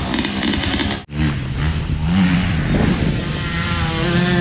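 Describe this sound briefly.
Dirt bike engines revving and running as the bikes ride the motocross track.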